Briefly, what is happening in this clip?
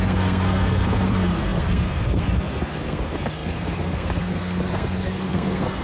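Low road rumble inside a moving car.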